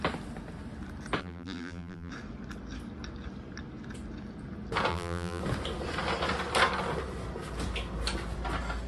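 A few sharp crinkles and clicks, with chips being eaten from an open snack bag. About four and a half seconds in, louder rustling of cloth starts, with light wooden knocks, as towels and bedding are smoothed in a wooden bassinet.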